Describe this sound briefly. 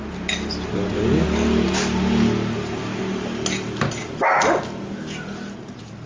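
Metal spoon scraping and knocking in a pan as leftover cooked rice is tipped in from a glass bowl and stirred into the fried mixture. There are scattered clinks.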